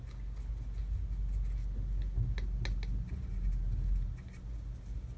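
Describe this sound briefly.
Paintbrush bristles scratching dry metallic pigment over a small plastic model part, faint and uneven, with light clicks from the part being handled in the fingers.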